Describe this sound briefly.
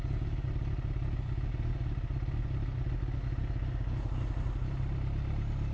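Yamaha YZF1000R Thunderace's inline-four engine under way.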